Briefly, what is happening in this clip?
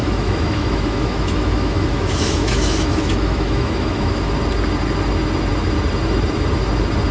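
Steady flight-deck noise of a Boeing 737-800 on final approach, with landing gear down and flaps out: a low rumble of airflow and engines under a faint steady whine.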